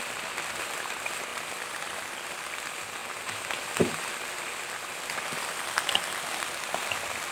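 Red chili paste sizzling steadily in hot oil in a wok, a continuous rain-like hiss, with a few light ticks about halfway through and again near three-quarters of the way.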